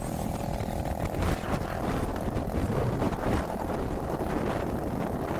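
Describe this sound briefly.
Motorcycle engine running steadily at road speed, over a low rush of wind and road noise.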